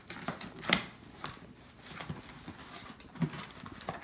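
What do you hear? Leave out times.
Scissors cutting into a cardboard shipping box: irregular sharp snips and clicks mixed with cardboard scraping and crinkling as the flaps are worked open.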